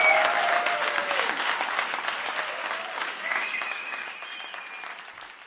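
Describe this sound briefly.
Concert audience applauding and cheering.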